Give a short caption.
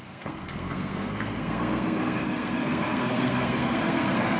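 JCB 3DX backhoe loader's diesel engine working, its pitch rising and falling with the throttle, with a few brief drops in the sound.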